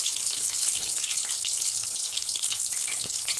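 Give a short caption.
Battered chicken pieces deep-frying in hot oil: a steady, dense crackling sizzle.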